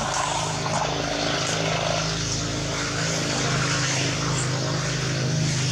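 A faint, steady low mechanical drone, like a distant motor running, with a few small clicks in the first second.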